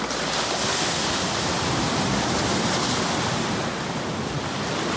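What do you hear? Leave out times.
Sea waves breaking and washing over shoreline rocks.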